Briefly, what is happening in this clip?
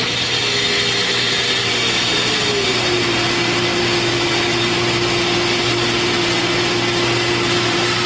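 Shopsmith Mark V 520 motor driving its bandsaw, the blade cutting a circle through a wooden blank, with a steady motor hum throughout. The motor's tone dips lower a couple of times as the cut goes on.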